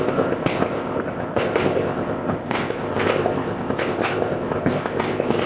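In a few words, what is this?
fireworks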